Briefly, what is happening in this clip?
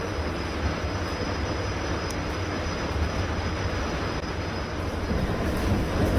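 Inside the carriage of an ED4M electric suburban train running at speed.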